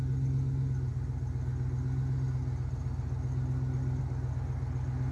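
A vehicle engine idling: a steady low hum with a fine, even pulse.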